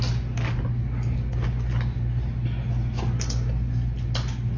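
Scattered light clicks and taps of eating: a plastic fork working at shrimp on a plate and shells being picked at by hand, with one sharper click about three and a half seconds in.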